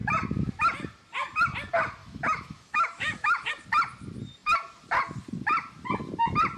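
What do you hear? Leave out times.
A puppy yips and whines rapidly and excitedly as it greets its owner.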